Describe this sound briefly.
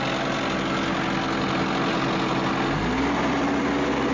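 Cat skid steer's diesel engine idling steadily.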